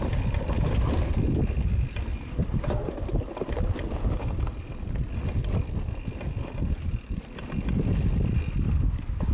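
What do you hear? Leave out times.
Hardtail mountain bike ridden along a dirt trail: tyre rumble and wind buffeting the camera microphone, with rattles and clicks from the bike over rough ground, swelling in louder surges.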